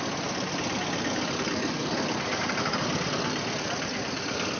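Steady street noise with a motor vehicle engine running.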